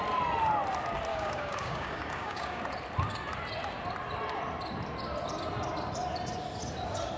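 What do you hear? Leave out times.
A basketball bouncing on a hardwood gym floor during play, with voices of players and spectators, echoing in a large hall.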